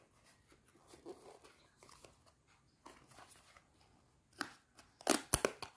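Small paperboard box being handled, with light rustling and tapping of the card, then a louder run of sharp scrapes and crackles about four and a half seconds in as its seal is cut open with a thin tool.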